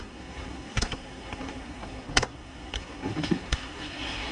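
Scattered sharp clicks and knocks of hands working at a hot tub's control box, pulling plastic sensor connectors and handling parts. There is one louder knock partway through and a brief scraping rustle near the end.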